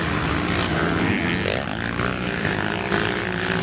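Motocross bike engines running on the track, a steady drone.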